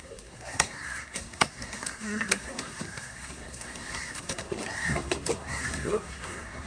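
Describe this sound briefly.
Long fish-cutting knife chopping through diamond trevally pieces onto a wooden chopping stump.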